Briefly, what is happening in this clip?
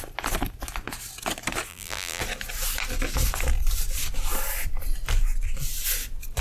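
A sheet of paper rustling and crackling as it is folded by hand, with fingers pressing and running along the creases.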